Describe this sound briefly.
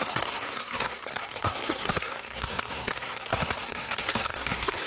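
Fireworks firing in a rapid barrage.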